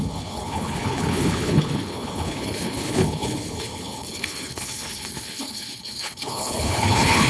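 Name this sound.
furnace inducer motor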